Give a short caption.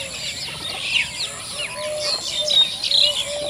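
Sarus cranes and other birds calling over a steady high cicada buzz.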